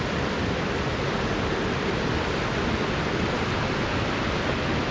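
Steady rushing of the North Fork of the Virgin River, an even wash of moving water.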